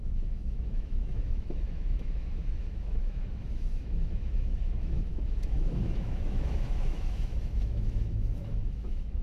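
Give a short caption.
Inside a vehicle's cabin while driving on a rough dirt road: a steady low rumble of engine and tyres, broken by occasional sharp knocks as the vehicle jolts over ruts and bumps.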